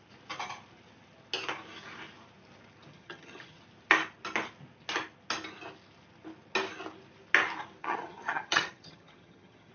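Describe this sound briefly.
Chana dal and lauki being stirred in a stainless steel pan.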